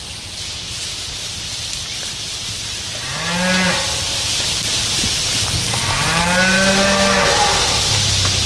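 Cattle mooing twice: a short moo about three seconds in and a longer one about six seconds in, each rising at the start and then held, over a steady background hiss.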